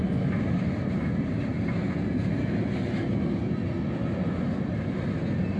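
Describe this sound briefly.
Freight train gondola cars rolling past at close range: a steady rumble of steel wheels on the rails, with a few sharper clacks along the way.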